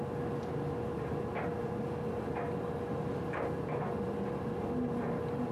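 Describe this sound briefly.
Steady background hum and hiss, with a constant mid-pitched tone.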